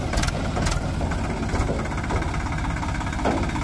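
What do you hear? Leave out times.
Swaraj 744XT tractor's three-cylinder, naturally aspirated diesel engine running steadily.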